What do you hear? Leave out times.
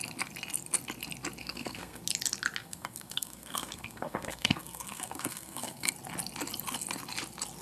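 Close-miked chewing and wet mouth sounds of someone eating rice and pollock roe (myeongnan), with many short sharp clicks and smacks throughout.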